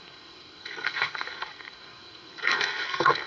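Water splashing and sloshing around a wading angler's legs as a hooked fish thrashes at the surface, the sound cutting out briefly at the start and again just before the middle. A single sharp knock about three seconds in is the loudest sound.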